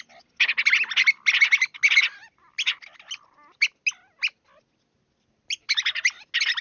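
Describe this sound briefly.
Mouse squeaking.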